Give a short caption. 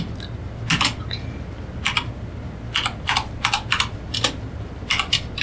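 Computer keyboard keystrokes, irregular and sometimes in quick runs of two or three, as Blender shortcuts are typed to duplicate, move and scale objects. A faint low hum sits underneath.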